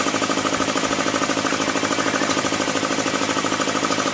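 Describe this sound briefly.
Air compressor running steadily with a fast, even pulsing beat, supplying air to an air-lift bore pump.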